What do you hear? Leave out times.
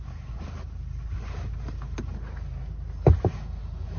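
Steady low vehicle rumble, with a few sharp knocks and thuds.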